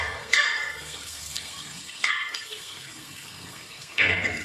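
Sliced onions sizzling in olive oil in a cast-iron pot, stirred with a spatula that scrapes against the pot about every two seconds with a brief ringing each time.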